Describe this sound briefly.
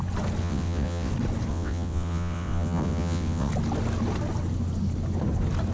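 Fishing boat's engine idling with a steady low hum, wind buffeting the microphone.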